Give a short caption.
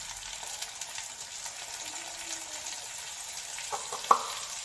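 Peas and onion frying in oil in a steel kadhai over a gas flame: a steady sizzle.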